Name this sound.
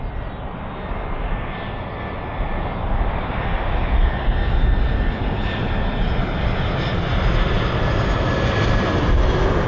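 airplane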